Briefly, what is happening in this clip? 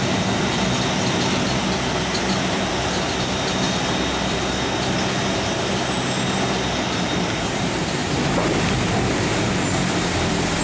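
Bucyrus-Erie 1250 walking dragline walking on its feet.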